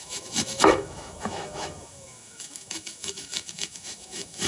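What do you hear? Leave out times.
Kitchen knife slicing a red onion on a wooden cutting board.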